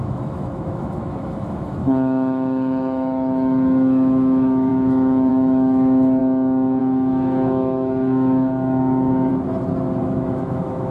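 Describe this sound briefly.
The ship's whistle of the new car ferry Kitakami sounding one long blast as the ship leaves its berth.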